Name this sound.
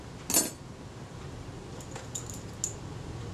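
hand tools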